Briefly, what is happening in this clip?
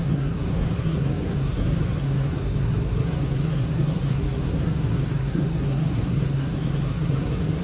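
Helicopter in steady flight: an unbroken engine and rotor drone with a strong low hum, unchanging throughout.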